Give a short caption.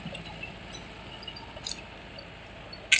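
Tractor with a rear rotavator tilling, its engine and clattering blades fading as it moves away.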